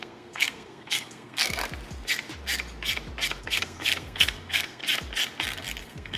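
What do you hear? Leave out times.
Torx screwdriver backing out the small machine screws from an aluminium DME (engine computer) case: a series of short scraping strokes as the screw is turned.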